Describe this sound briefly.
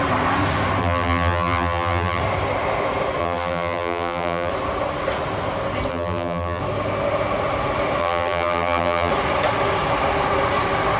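Singapore MRT train running at speed on the underground Thomson-East Coast Line, heard from inside the carriage. There is a steady rumble of wheels on rail.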